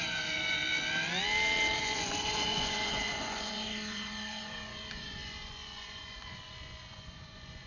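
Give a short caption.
Radio-controlled model aeroplane flying overhead, its motor and propeller giving a whining drone.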